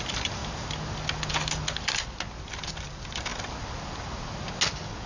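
UTG MK96 spring-powered airsoft bolt-action sniper rifle: a quick run of metallic clicks as the bolt is worked about two seconds in, then one sharp shot about four and a half seconds in.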